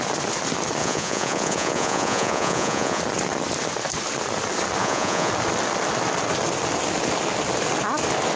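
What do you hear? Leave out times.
Heavy rain falling steadily on pavement and puddles.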